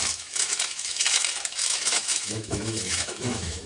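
Rustling and crinkling handling sounds in quick irregular bursts, with a low voice sounding briefly in the second half.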